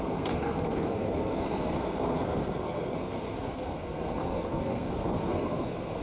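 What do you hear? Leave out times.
Wind buffeting the microphone over faint distant voices.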